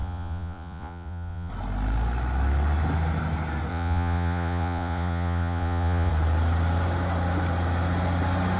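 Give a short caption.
Caterpillar D6R XL bulldozer's diesel engine running steadily at low revs.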